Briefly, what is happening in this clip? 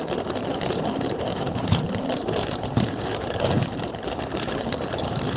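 Plarail toy train's small battery motor and gearbox whirring steadily, with frequent clicks and rattles from the plastic wheels running over the blue plastic track, heard close up from a camera car riding on the train.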